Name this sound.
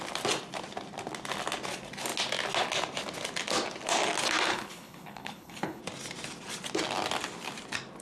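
plastic packaging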